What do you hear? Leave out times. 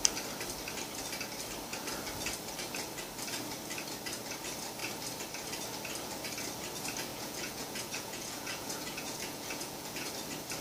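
Carved wooden weight-driven cuckoo clock ticking: a faint, steady, even tick-tock of its pendulum escapement.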